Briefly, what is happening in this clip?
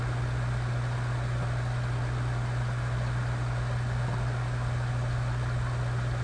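Steady low hum with an even hiss beneath it, unchanging throughout: background noise of the recording setup.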